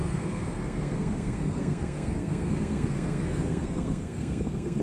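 Wind buffeting the microphone: a loud, steady rush with a heavy low rumble.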